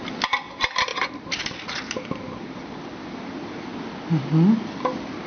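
A hard plastic watch case and its lid being handled: a flurry of clicks and knocks in the first two seconds, then a couple of sharp taps near the end.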